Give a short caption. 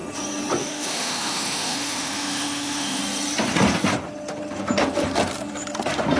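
A firewood processor (log saw-splitter) running: a steady machine hum under long stretches of loud cutting noise, with repeated knocks and clatter as logs are split and pieces fall.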